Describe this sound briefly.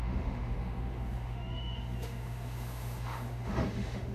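Rubber-tyred Busan Metro Line 4 light-metro train heard from inside.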